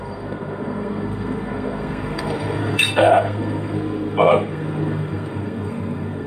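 A man coughs twice, short and sharp, while eating very spicy Samyang fire noodles: once about two and a half seconds in and again a second and a half later. A steady low hum runs underneath.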